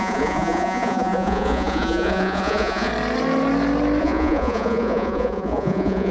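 Two drag-racing cars accelerating hard away from the start line, their engines revving up through the gears. The engine note climbs steadily and drops sharply with a gear change about four and a half seconds in.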